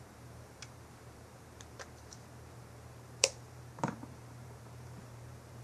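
Small clicks and knocks from handling a squeeze tube of liquid foundation: a few light ticks, a sharp click about three seconds in and a duller knock just after. A steady low hum runs underneath.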